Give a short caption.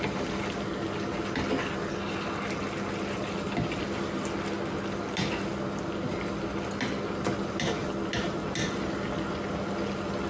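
Chicken livers simmering in adobo sauce in a frying pan, a steady bubbling over a low hum, with scattered clicks of a wooden spoon against the pan as it is stirred.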